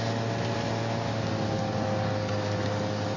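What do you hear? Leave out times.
Tatra truck's diesel engine pulling hard through deep snow.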